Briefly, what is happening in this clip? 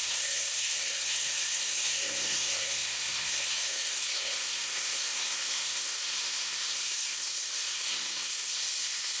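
1920-built 4-6-0 narrow-gauge steam locomotive starting a train.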